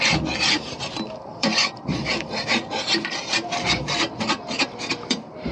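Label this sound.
scraping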